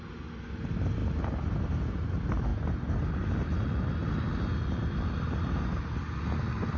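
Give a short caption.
Kubota M6040SU tractor's diesel engine running steadily under load as it works through mud, with wind buffeting the microphone.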